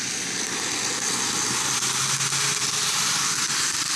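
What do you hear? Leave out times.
N gauge model train, Greenmax's Meitetsu EL120 electric locomotive model, running on curved model track.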